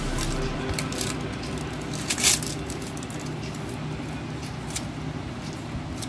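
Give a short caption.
Clear plastic bag rustling and crinkling as a kitten bats at it.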